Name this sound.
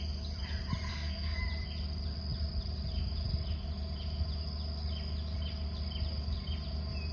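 insects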